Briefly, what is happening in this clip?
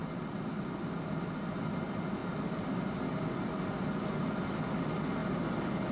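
Steady cabin noise of a McDonnell Douglas MD-11 airliner in cruise flight: engine and airflow noise heard from inside the passenger cabin as an even, low rush with no breaks.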